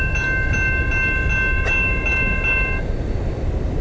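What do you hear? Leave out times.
Level-crossing warning bell ringing steadily over the low rumble of a freight train's last cars rolling away.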